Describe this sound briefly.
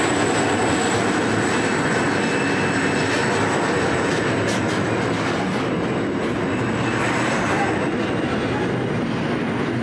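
Loaded container flat wagons of a long freight train rolling past steadily, their wheels and bogies making a continuous rumble on the rails.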